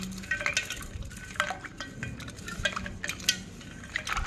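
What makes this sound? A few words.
slate pencils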